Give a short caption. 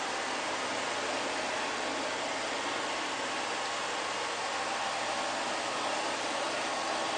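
LL-306 (X500) robot vacuum cleaner running: a steady whir from its suction fan and brushes.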